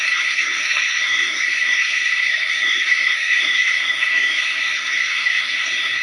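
Steady hiss with a constant high-pitched tone that does not change.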